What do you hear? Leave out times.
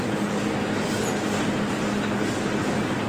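Sack-printing press running steadily: a continuous mechanical clatter over a constant hum, with faint ticks repeating at an even pace.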